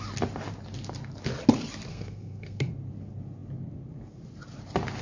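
Paperback manga volumes being handled and moved about in a cardboard box: soft rustling with a few light knocks, the sharpest just under one and a half seconds in.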